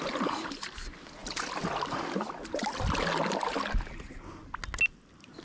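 Water splashing and sloshing in several swells, then a sharp knock about three and a half seconds in and a louder double knock about a second later.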